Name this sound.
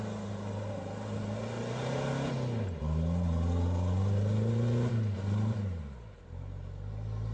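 diesel engine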